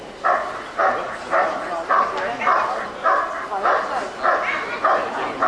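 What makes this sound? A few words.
dog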